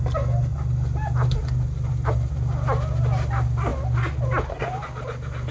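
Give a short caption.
A three-day-old Newfypoo puppy squeaking and whimpering faintly in short cries that glide up and down while it is handled, with scattered soft clicks.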